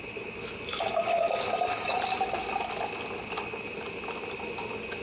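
Wet, close-up eating sounds: crackly smacking and slurping from sucking and chewing a sauce-covered hot wing, for about two seconds starting about a second in. Just afterwards it is called an ASMR spot.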